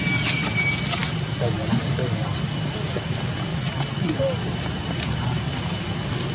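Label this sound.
animal call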